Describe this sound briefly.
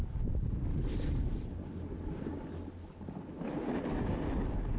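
Wind rushing over an action camera's microphone while a snowboard slides down packed snow, its edge scraping in surges as it turns.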